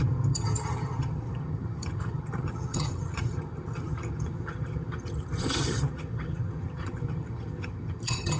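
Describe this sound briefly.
Close-up eating sounds: chewing and crunching kimchi.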